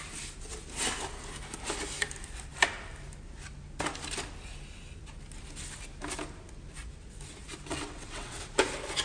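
Box being handled and opened: scattered light taps, clicks and rubs, two of them sharper than the rest, over a low steady hum.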